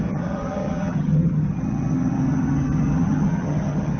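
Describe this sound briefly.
Inside the cabin of a BMW 323i E36 race car, its straight-six engine running hard on track: the pitch climbs again and again as it accelerates through the gears, broken several times by lifts and downshifts into corners.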